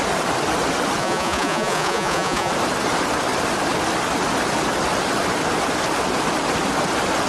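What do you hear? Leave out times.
Flowing water rushing steadily, an even, unbroken sound with no splashes or breaks.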